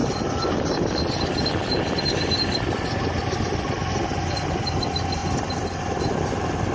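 M1 Abrams tank driving, its gas-turbine engine running steadily, with a faint rapid ticking high above the engine noise.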